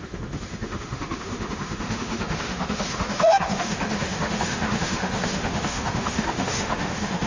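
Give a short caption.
Steam locomotive hauling a train of coaches past.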